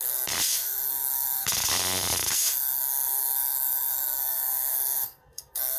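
Electric arc buzzing as the output leads of a homemade two-MOSFET PWM-driven high-voltage inverter are shorted together without protection. A louder crackling burst comes about one and a half seconds in, the buzz breaks off about four and a half seconds in and comes back briefly near the end.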